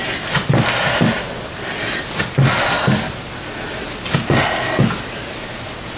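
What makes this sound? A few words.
footsteps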